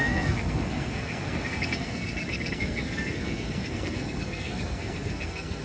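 Gulls calling, a rapid run of short repeated notes with a couple of brief rising-and-falling cries, over a steady rush of surf and wind.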